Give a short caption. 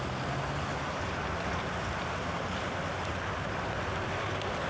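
Steady outdoor background noise picked up by a camcorder microphone: a low rumble under an even hiss, with a few faint clicks.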